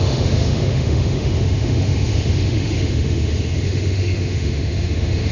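Diesel locomotives of a freight train running by in a steady, loud low rumble.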